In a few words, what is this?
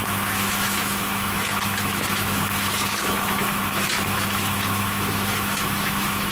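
paper rustling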